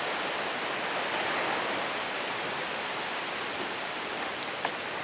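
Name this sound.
surf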